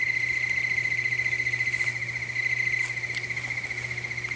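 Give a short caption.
Insects trilling in a steady, unbroken high-pitched chorus over a low steady hum.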